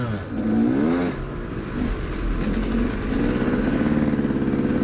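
Two-stroke motorbike engine under way. The revs drop, climb again and fall back in the first second and a half, then the engine pulls steadily with its pitch slowly rising.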